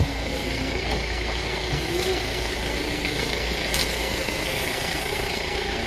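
Vehicle engine idling steadily, a low even rumble, with a short click about three and a half seconds in.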